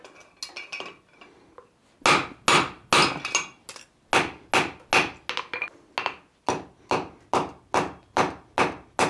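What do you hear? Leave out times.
Blacksmith's hand hammer striking a hot steel hinge strap on the anvil face, drawing out a taper.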